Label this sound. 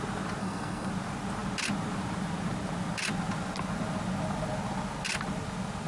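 camera shutter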